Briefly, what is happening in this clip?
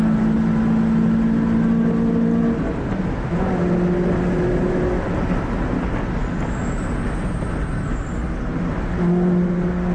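Renault Clio 182's 2.0-litre four-cylinder engine with a cone filter intake, heard from inside the cabin at high revs.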